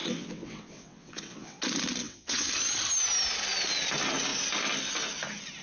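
Cordless impact wrench loosening the lug nuts on a car's rear wheel: a short burst about one and a half seconds in, then a longer run of about three seconds with a whine that falls in pitch as the nut spins off.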